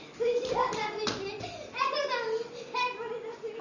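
Children's excited high-pitched shouting and laughter, with a woman laughing along. A single sharp impact sound cuts through about a second in.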